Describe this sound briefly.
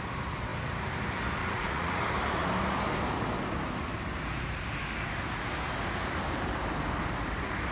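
Road traffic.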